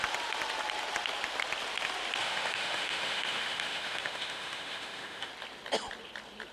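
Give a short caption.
Scattered applause from an audience.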